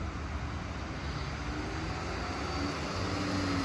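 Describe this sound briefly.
Buses and a van driving past on a wet road: engine hum and the hiss of tyres on wet asphalt.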